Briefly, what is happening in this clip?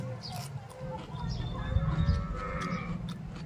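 Eating by hand: fingers working rice and fried small fish on a steel plate, and chewing, with scattered small clicks.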